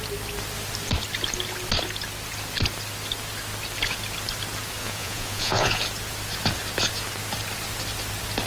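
A few sharp clicks and knocks at irregular intervals, over a faint steady hum.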